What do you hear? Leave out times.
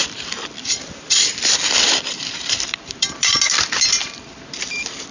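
A hand digging trowel scrapes and chops into gritty soil and root-laced leaf litter in many quick strokes.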